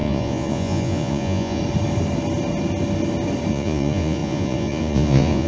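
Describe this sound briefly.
Moving train heard from inside at the front window.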